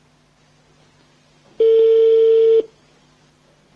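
Telephone ringback tone: one steady beep of about a second over the phone line, the sign that the called number is ringing and has not yet been answered.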